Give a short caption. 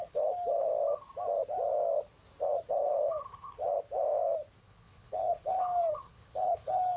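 Spotted doves cooing.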